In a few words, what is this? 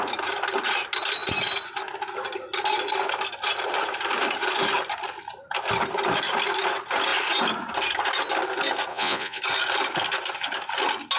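ratchet wrench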